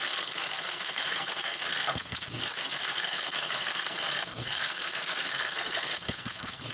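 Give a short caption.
J.E. Howell 'Farm Boy' model hit-and-miss engine running on denatured alcohol: a steady light mechanical clatter from the valve gear and flywheels.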